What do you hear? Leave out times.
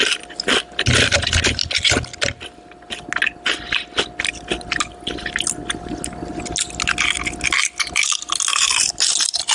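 Close-miked eating: crunchy bites and chewing of crinkle-cut potato chips and a turkey sandwich layered with chips, a dense run of irregular crackling crunches with a couple of short pauses. A faint steady tone sits underneath.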